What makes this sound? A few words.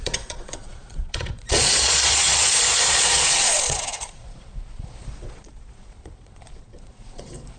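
power driver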